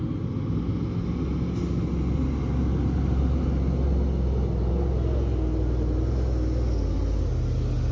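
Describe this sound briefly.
Mitsubishi Fuso truck's diesel engine working hard as it climbs a steep dirt grade and passes close, its low note wavering and rising.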